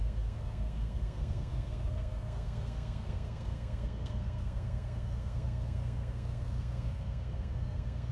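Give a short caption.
Inside a MAN Lion's City city bus on the move.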